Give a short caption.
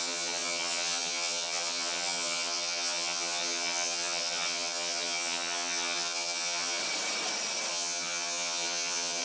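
Boeing 747 jet engine running on the ground during its first run after an engine change: a steady, loud rush with a high whine that slowly rises in pitch.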